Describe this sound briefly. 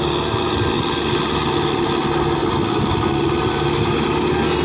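Kubota M6040 SU tractor's four-cylinder diesel engine running steadily under load while tilling dry ground, growing slightly louder as the tractor comes closer.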